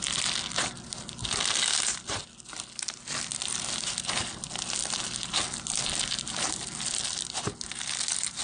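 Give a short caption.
Foam-bead slime (floam) crackling and crunching as it is stretched and squeezed between the fingers, a dense, irregular run of tiny pops that swells and fades with each squeeze.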